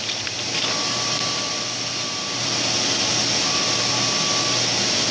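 Steady whirring machine noise with a faint high tone that comes and goes and a few faint ticks.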